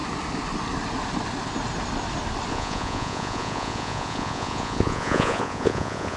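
Steady rushing, splashing water from a lake surface aerator. About four and a half to five and a half seconds in come a few sharp clicks and a short rustle as a method feeder is pressed into its mould and handled.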